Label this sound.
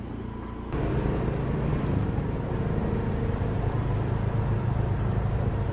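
motor scooter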